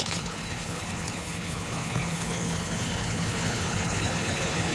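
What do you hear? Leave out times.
An HLB electric multiple unit running into the station, with a low steady hum and a whining motor note that glides slowly down in pitch as the train brakes, growing louder as it comes alongside.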